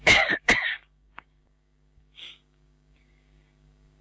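Two short, explosive bursts of a man's breath in quick succession, like a sneeze, then a single click about a second later. A faint steady hum lies underneath.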